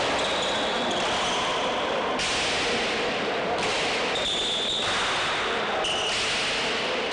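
Pelota ball struck back and forth in a rally, with a sharp hit every second or two ringing out in the echoing frontón hall. The recording is overloaded and stays constantly loud.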